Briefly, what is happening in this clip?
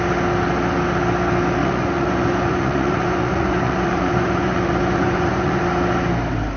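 John Deere 120C excavator running with its pile-driving head on a dock pole: a steady mechanical whine.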